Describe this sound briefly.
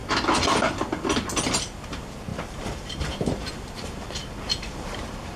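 Tools and small metal parts clattering as they are rummaged through on a workshop shelf: scattered clinks and knocks.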